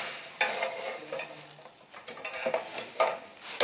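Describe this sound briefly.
Manual tile cutter scoring a ceramic tile: the scoring wheel scratches along the tile's face in several strokes, broken by sharp cracks and clacks of tile and metal.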